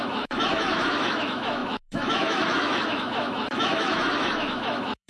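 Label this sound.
crowd laughter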